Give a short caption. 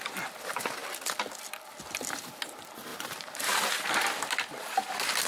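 Twigs, dead branches and undergrowth crackling and rustling as a dead bull elk is dragged by its antlers over the forest floor.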